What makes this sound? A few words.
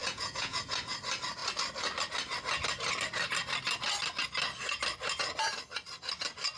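metal filing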